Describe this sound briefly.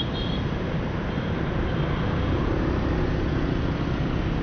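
Steady rumble of motor scooter traffic heard from a moving motorbike: engine and road noise, heaviest in the low end.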